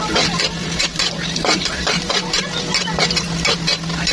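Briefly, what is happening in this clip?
Metal spatula scraping and clacking against a stone-coated wok in quick, repeated strokes, stirring chopped onion, garlic and ginger as they sauté.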